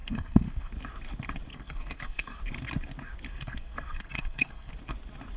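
Running footsteps and the rattle of a pushed cart on a path: quick, irregular knocks and clatter over a low rumble.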